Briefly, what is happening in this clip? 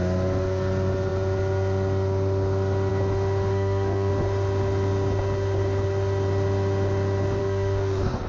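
Small outboard motor pushing an aluminium jon boat along, running steadily.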